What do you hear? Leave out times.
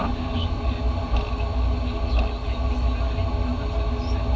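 Turboprop airliner's engines and propellers heard inside the cabin during the landing rollout: a steady drone of several held tones over a deep rumble.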